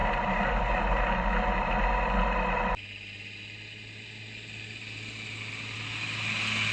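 International 1086 tractor's six-cylinder diesel running under load with a New Holland 7450 disc mower-conditioner cutting hay, heard loud and close from the mower for about three seconds. The sound then drops suddenly and builds again as the tractor and mower approach and pass close by.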